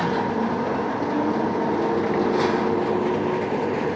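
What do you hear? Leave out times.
A turntable turning with a small diesel shunting locomotive, a DB Köf II, running on it: a steady hum.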